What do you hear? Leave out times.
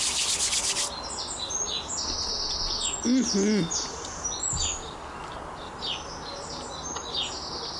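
Small garden birds chirping and singing on and off.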